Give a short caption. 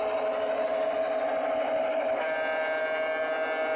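ESU sound decoder in a garden-scale Union Pacific GP9 model locomotive playing its diesel engine sound through the loco's speaker as the model runs, a steady hum with several held tones.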